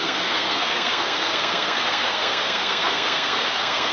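Steady rushing of running water, an even hiss with no breaks.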